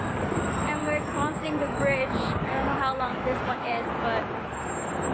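A woman talking over steady road traffic noise from passing cars and buses, with wind buffeting the microphone.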